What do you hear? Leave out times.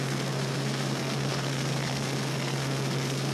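Helicopter engine and rotor noise in flight, heard from inside the cabin: a loud, steady drone with a strong low hum under an even rush of noise.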